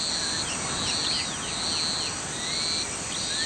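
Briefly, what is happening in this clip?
Birds chirping and calling in short high notes over a steady outdoor hiss.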